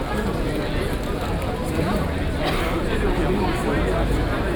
Place des Augustins, Aix-en-Provence - weekend ambience
weekend ambience at Place des Augustins, mild temperture, many people are on the street, short walk around the place
(PCM D50, OKM2)